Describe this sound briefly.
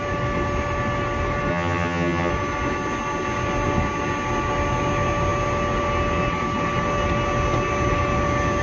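Appion vacuum pump running steadily, a constant mechanical drone with a steady whine on top.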